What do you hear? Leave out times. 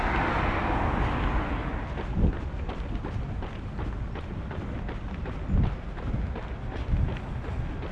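A car passing on the road alongside.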